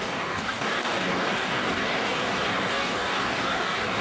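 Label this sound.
waves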